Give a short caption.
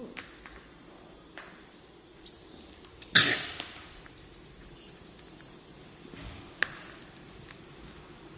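Scattered light knocks and taps on a hard tiled floor.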